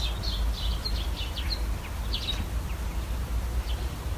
Foley, Street, Village, Birds, Distance Dog
Bird, Birds, Distant, Dog, Nature, Village